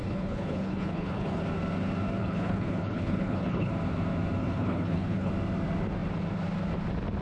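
Twin Yamaha 300 outboard motors running steadily at speed, a constant engine drone over the rush of water from the wake.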